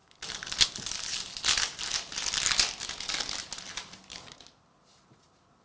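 Foil wrapper of a Donruss Soccer hobby trading-card pack crinkling as it is torn open and pulled off the cards, for about four seconds, then stopping.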